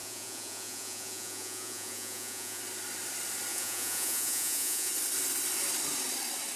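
Diesel engine of a rail works vehicle running as it comes along the tramway track. The sound grows louder, is loudest about four and a half seconds in, then eases.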